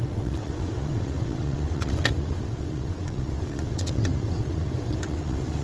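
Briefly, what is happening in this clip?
Steady low rumble of a vehicle's engine and tyres heard from inside the cabin while driving on a rough, wet road, with a few sharp clicks and knocks as it goes.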